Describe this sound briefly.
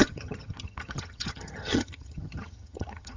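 Close-miked mouth sounds of eating jajangmyeon: wet chewing and lip smacks on sauce-coated noodles.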